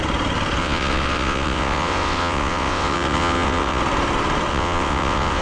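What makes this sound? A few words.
motorcycle engine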